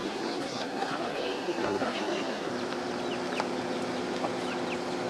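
Birds chirping in many short, falling calls, with chickens clucking, over a steady low hum.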